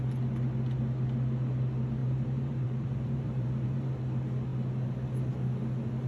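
Steady low hum of indoor range machinery, with one sharp click just after the start. No gunshot: the rifle is still on safe.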